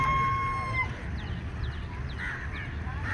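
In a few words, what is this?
rooster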